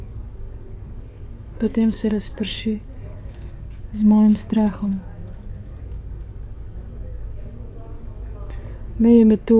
tight emptiness between neighboring houses, Rovinj - reading poem
reading poem Pošast ali Metulj? (Mostru o pavea?), Pier Paolo Pasolini
Rovinj, Croatia